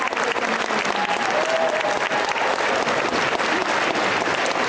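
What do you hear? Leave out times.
Concert-hall audience applauding, a dense and steady clapping that keeps going without letting up, with a couple of faint calls from the crowd over it.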